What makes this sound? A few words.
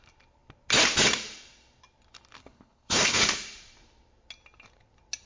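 impact wrench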